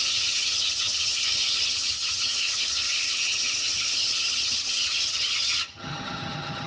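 Compressed-air blow gun hissing steadily as it blows chips off a machined aluminium part, cutting off abruptly about five and a half seconds in. After it, a quieter steady machine hum remains.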